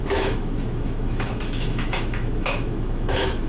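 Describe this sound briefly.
Scattered light clicks and knocks of plates and small objects being handled at a table, over a steady low hum.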